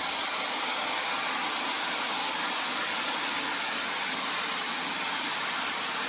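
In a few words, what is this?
stage fountain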